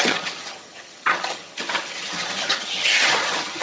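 Paper pages of a spiral-bound notebook being flipped by hand: a run of papery rustles and swishes. The loudest is a sharp flap near the end.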